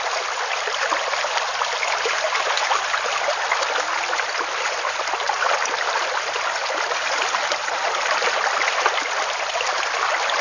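Shallow stream running over pebbles: a steady rush of water.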